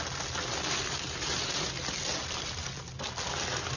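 Clear plastic packaging crinkling and rustling irregularly as stacked plastic trays are handled inside the bag.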